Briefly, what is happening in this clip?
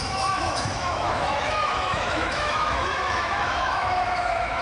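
Live game sound of a basketball being dribbled on a hardwood gym floor, with indistinct voices from players and spectators echoing in the large gym.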